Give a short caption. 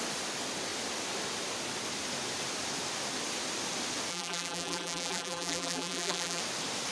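Water running steadily among rocks in a small stream, a constant rushing.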